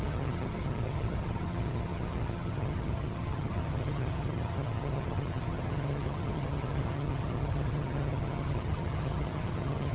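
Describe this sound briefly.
Cessna 152's four-cylinder Lycoming engine and propeller droning steadily in flight, with the rush of air, as heard inside the cockpit.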